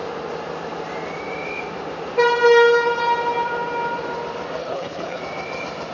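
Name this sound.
train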